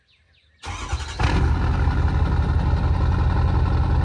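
A lifted Ford Super Duty diesel pickup being started: the engine cranks briefly about a second in, catches about half a second later, and runs loud and steady.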